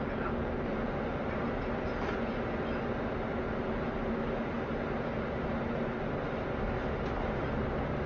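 Steady engine hum and road noise from inside a moving vehicle's cab. The low engine note grows a little stronger about six and a half seconds in.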